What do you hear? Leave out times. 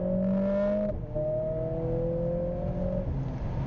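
Mercedes-AMG 45's turbocharged four-cylinder engine accelerating hard, heard from inside the cabin.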